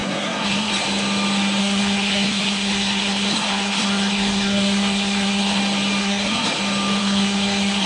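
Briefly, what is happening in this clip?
Biesse Stream B1 edgebanding machine running, a steady mechanical noise with a strong low hum.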